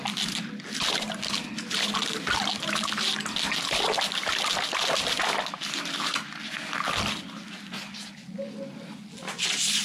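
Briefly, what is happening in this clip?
Hands pressing and rubbing a rubber balloon against a bed of soap foam, giving irregular wet squishing noises, with a low steady hum underneath.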